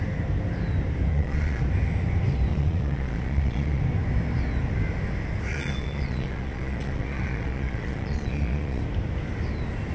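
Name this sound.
bird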